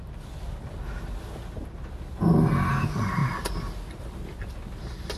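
A man chewing a big mouthful of a double-patty burger, with a low hummed "mmm" of enjoyment about two seconds in that lasts about a second.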